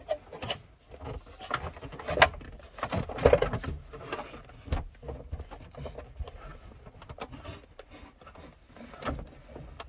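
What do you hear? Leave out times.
Plastic trim clips clicking and the armrest rubbing and knocking against the console as a BMW E90's centre armrest is worked loose by hand and lifted out. The knocks come irregularly.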